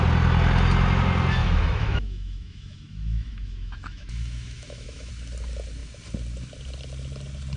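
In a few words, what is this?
engine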